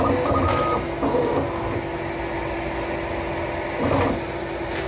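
Bambu Lab X1 Carbon 3D printer purging filament: its motors whir with steady whining tones for the first second and a half over a constant fan hum. A click comes about 0.5 s in and a sharper knock about four seconds in.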